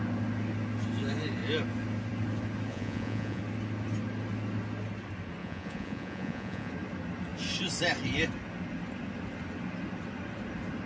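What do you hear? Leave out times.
Engine and road noise heard inside a Fiat Fiorino cab cruising in fourth gear.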